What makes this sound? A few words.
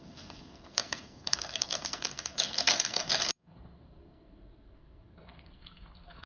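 sachet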